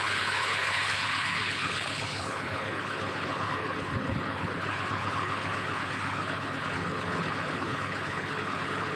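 Steady background hum and hiss, like distant traffic or machinery, with a few soft low thumps about four seconds in and again near the end.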